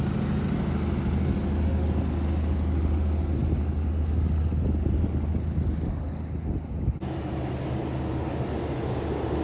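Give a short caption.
Heavy diesel trucks and road trains passing at highway speed: a steady engine drone with tyre and road noise.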